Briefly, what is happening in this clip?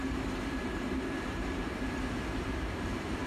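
SNCB M6 double-deck push-pull train standing at the platform, its electrical equipment and ventilation humming steadily.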